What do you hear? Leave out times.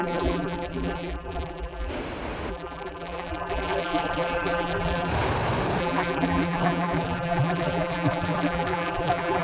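Eurofighter Typhoon's twin Eurojet EJ200 turbofan engines running at high power with afterburners lit as the jet turns, a loud continuous jet noise.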